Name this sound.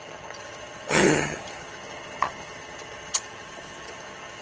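mains hum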